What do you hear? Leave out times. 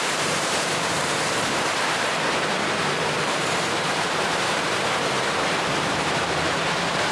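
Steady rushing noise of a typhoon storm outdoors, an even rush of wind and weather with no breaks.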